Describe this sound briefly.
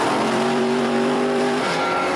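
Chevy Nova drag car's V8 engine running loud.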